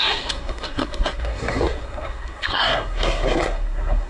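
Close-miked eating sounds of a person chewing noodle soup: wet chewing clicks and smacks, with two short hissy sucking sounds near the start and a little under three seconds in, over a steady low hum.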